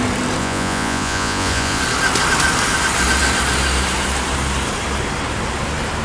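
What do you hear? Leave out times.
City street traffic: cars passing with a steady mix of engine and tyre noise, with a couple of brief sharp clicks.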